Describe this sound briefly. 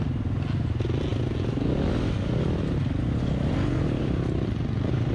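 Off-road dirt bike engine heard close up from an onboard GoPro while ridden on a race trail, its revs rising and falling over and over, with occasional knocks from the bike over rough ground.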